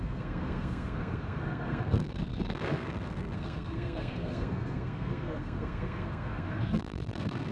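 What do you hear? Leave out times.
Missiles launching from a warship.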